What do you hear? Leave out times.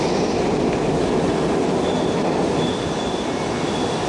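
R68 subway train running along an underground station platform: a steady rumble of steel wheels on rail, easing slightly as it goes.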